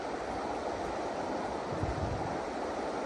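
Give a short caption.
River water rushing steadily over rocks and shallow rapids.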